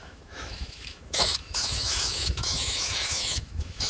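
Aerosol can of Fluid Film undercoating spraying with a steady hiss, in several bursts with brief pauses. The spraying starts about a second in.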